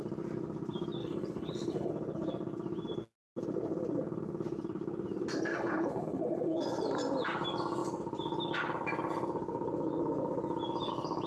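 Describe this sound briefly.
Racing pigeons cooing in a loft, with short bursts of wing flapping now and then and faint chirps of small birds.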